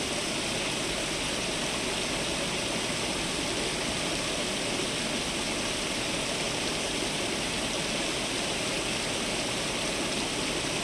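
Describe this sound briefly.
Fountain water falling and splashing in a steady, unbroken rush.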